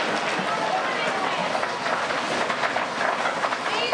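Loose material tipped out of boxes into a tall enclosure, a steady rattling rush with voices in the background.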